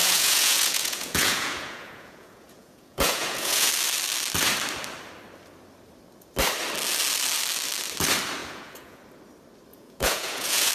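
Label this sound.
fireworks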